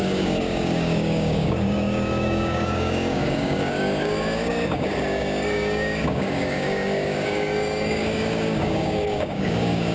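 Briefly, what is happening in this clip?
Holden V8 Supercar's V8 engine heard from inside the cockpit, its revs repeatedly climbing and dropping back as the car accelerates, slows and changes gear around the lap.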